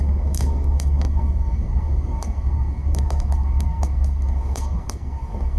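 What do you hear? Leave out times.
Dry-grass tinder bundle crackling as it catches flame and burns in a twig fire lay.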